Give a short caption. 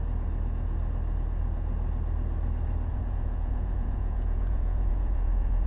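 A cruise boat's engine running steadily, a loud low drone heard from inside the passenger cabin.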